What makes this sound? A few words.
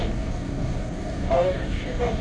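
marine radio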